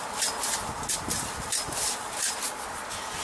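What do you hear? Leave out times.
A copper ground rod being water-jetted into clay soil: a steady hiss with frequent irregular sharp clicks and knocks as the hose-fed pipe is worked down into the ground.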